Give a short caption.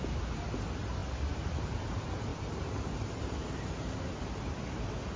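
Heavy rain pouring onto paved ground, a steady dense hiss.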